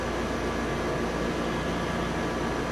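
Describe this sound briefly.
A steady mechanical hum: an even rumble with several held tones above it, unchanging in level.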